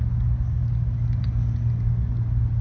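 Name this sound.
insect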